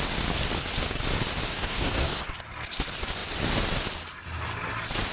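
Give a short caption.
Microwaterjet abrasive waterjet cutting through .035-inch stainless steel sheet.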